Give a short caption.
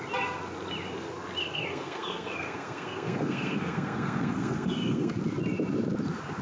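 A small bird calling over and over in short chirps that drop in pitch, over a low hum of traffic.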